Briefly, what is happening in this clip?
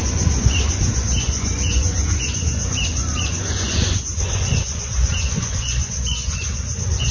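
Outdoor nature ambience.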